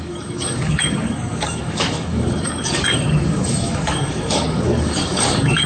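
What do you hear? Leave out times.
Bolt thread rolling machine running.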